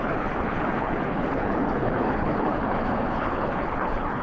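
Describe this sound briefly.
Steady city street traffic noise, a continuous rumble of passing vehicles.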